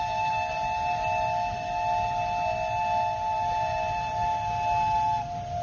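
Narrow-gauge steam locomotive whistles blowing long and steady: two tones sound together until the higher one stops about five and a half seconds in, and the lower one carries on. A low rumble of the moving locomotive runs underneath.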